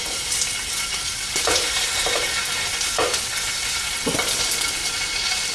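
King scallops sizzling in hot olive oil in a frying pan, with a few light knocks of a slotted spatula and tongs against the pan as the scallops are turned over.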